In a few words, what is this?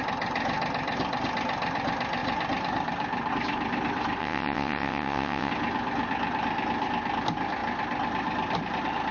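tractor engine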